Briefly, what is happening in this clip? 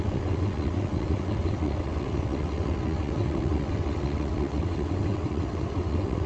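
Cabin sound inside a 2009 NABI 416.15 40-foot transit bus: its Caterpillar C13 ACERT diesel engine running through a ZF Ecomat automatic transmission, with a steady rumble of engine and road noise.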